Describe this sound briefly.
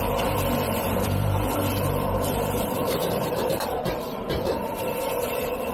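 Noodles and vegetables sizzling in a wok over a gas burner's steady rush, while a metal ladle stirs and scrapes them, with scattered sharp clinks of the ladle against the wok.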